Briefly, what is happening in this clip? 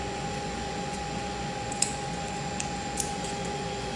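Small, scattered clicks and crinkles of a Schirmer tear test strip and its sterile packet being handled.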